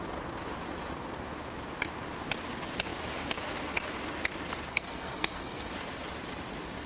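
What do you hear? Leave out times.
Steady rumbling noise of Class 37 diesel locomotives running at a distance while they shunt.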